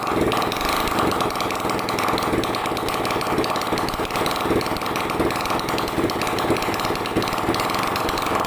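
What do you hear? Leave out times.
Lifan 150cc motorcycle engine running on its first start after a full rebuild.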